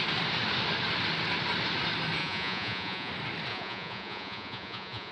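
Goods train of covered box wagons running past at speed: a steady rush of steel wheels on the rails that slowly fades over the last few seconds as the last wagon goes by, with a few sharp wheel knocks near the end.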